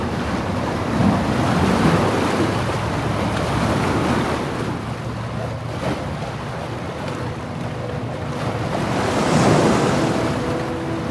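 Ocean surf: waves breaking and washing in, swelling and ebbing in several surges, the biggest about nine and a half seconds in. Faint steady tones come in near the end.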